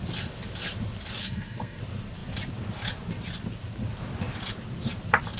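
A large knife blade shaving slices off a white radish: short, separate scraping strokes, roughly two a second and unevenly spaced. One sharper, louder sound near the end.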